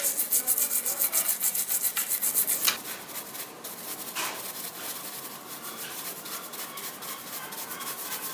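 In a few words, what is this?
brush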